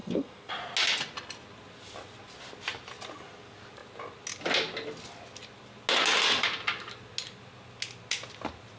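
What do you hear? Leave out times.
Metal hand tools clinking and clattering as they are handled and set down during motorcycle brake caliper work: scattered single clicks.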